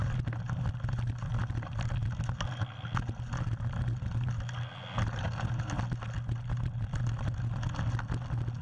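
Wind buffeting the microphone of a camera on a mountain bike riding fast down a dirt trail, a steady low rumble, with the bike's rattles and knocks over the rough ground scattered throughout and a brief lull about four and a half seconds in.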